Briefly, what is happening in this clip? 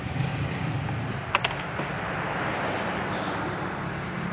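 Steady low hum of running machinery.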